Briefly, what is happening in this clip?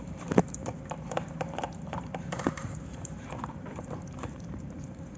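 Two kittens eating wet cat food from a glass plate: irregular small wet smacking and chewing clicks throughout.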